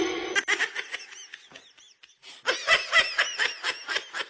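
A person laughing in quick, high-pitched bursts, in two runs with a short pause between.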